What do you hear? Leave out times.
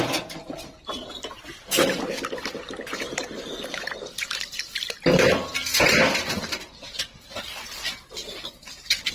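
Hollow fired-clay bricks being stacked into a steel wheelbarrow.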